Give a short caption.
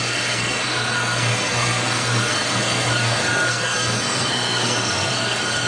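Urschel Comitrol 2100 food processor running on test: its electric impeller and feed motors give a steady hum with several high, even whining tones over it.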